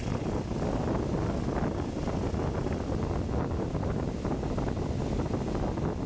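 Wind buffeting the microphone at an open train window, over the steady rumble of a passenger train running along the track.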